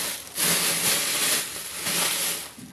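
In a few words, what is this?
rooster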